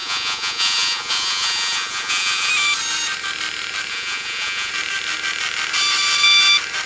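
Dot matrix printer playing a tune: its print head and mechanism, driven from MIDI, buzz out a run of held notes that change pitch every fraction of a second, over a raspy mechanical hiss, louder in short stretches.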